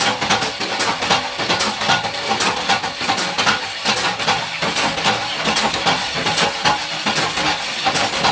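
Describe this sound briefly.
Screw-shell threading machine running, with rapid, continuous metallic clattering and clinking as small metal shells feed through it.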